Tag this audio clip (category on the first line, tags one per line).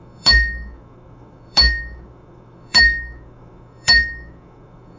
Sound effects > Objects / House appliances
foley
glass
single